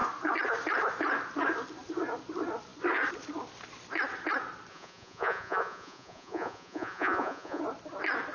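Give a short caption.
Günther's frog (Hylarana guentheri) calling: runs of short, rough, bark-like notes in quick succession.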